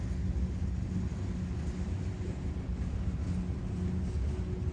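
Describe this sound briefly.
A train running by, a steady low rumble with a droning engine tone that comes and goes.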